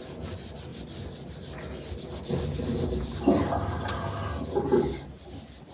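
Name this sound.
wipe rubbing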